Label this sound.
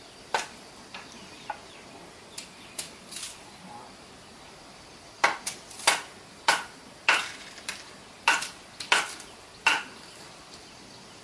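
metal clinks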